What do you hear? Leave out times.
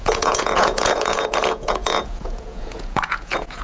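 Paper lots rustling and crinkling as slips are handled at a glass draw bowl, with light clicks and scrapes.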